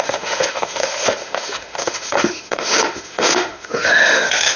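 Clear plastic shrink-wrap being torn open and stripped off a cardboard box of hockey cards: a run of irregular sharp ticks and scratches.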